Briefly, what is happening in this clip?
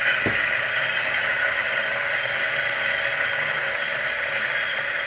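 Lagom P64 flat-burr coffee grinder at its top speed setting: the motor spins up with a faint rising whine.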